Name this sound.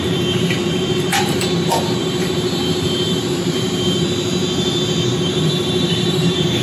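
dart blaster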